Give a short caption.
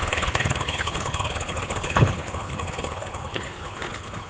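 A motor vehicle's engine passing close by.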